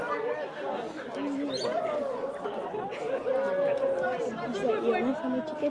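Sideline chatter: several people's voices talking over one another at once, none standing out clearly.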